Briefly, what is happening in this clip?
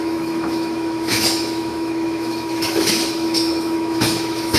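Industrial hard-drive and media shredder running with a steady hum.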